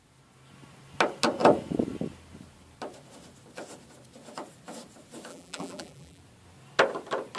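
Metal clicks and light rattles from a VW T4 Transporter's door lock and latch mechanism as it is worked by hand and with a screwdriver. A quick cluster of clicks comes about a second in, then scattered single ticks, then another quick cluster near the end.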